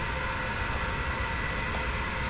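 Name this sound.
rumble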